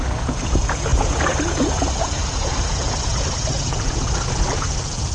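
Paddling in a plastic sit-on-top kayak: paddle strokes and water lapping and splashing against the hull, with a couple of light knocks about a second in.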